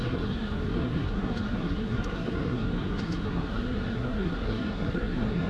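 Steady running drone of a moving vehicle heard from inside it: a low rumble with a faint, even whine over it.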